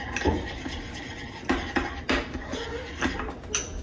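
A metal spoon stirring peanut butter powder and water in a ceramic bowl, with a few sharp clinks spaced a second or so apart as the spoon knocks against the bowl.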